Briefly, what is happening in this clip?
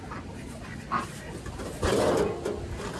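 Domestic ducks quacking now and then, over light knocks and clatter from handling wire-mesh rabbit hutches and feeders.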